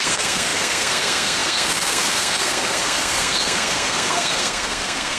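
A few short, high bird chirps over a steady rushing outdoor background noise.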